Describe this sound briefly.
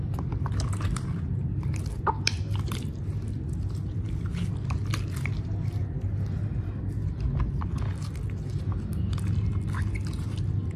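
Hands stretching and squishing a clear glitter slime, giving scattered sticky crackles and clicks.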